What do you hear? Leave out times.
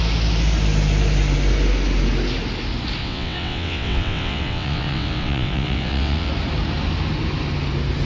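Busy city road traffic in slow congestion: engines running and tyres hissing on wet asphalt.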